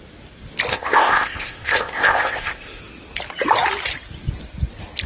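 Pool water splashing and trickling as a hand scoops it over a jaguar's back, in three splashes about a second apart.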